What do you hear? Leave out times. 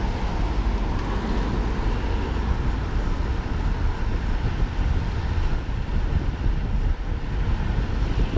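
Road traffic mixed with heavy wind rumble on the microphone of a moving camera.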